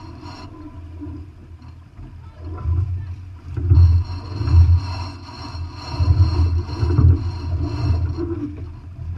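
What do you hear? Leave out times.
A sailing yacht's sheet winch is being cranked, its pawls ratcheting in runs of quick clicks, while the headsail is handled. Loud gusts of wind buffet the microphone throughout.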